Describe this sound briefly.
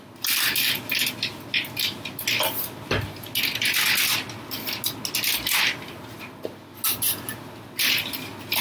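Plastic bag crinkling and rustling as it is handled, in irregular short bursts with brief pauses.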